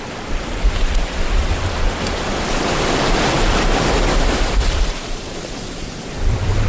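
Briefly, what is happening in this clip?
Sea waves washing onto a shore.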